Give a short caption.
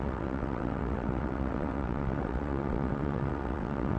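Steady wind blast on the microphone over a Yamaha MT-15's 155 cc single-cylinder engine running at highway speed, about 110 km/h.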